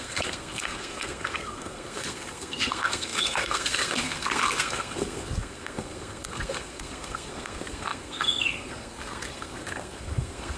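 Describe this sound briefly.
Hands sloshing and splashing in shallow muddy water.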